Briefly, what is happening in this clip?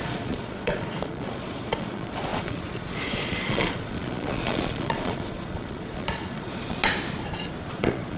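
Wooden spatula scraping and tapping against a ceramic bowl and plate as diced tomato salad is spooned out, with scattered sharp clicks.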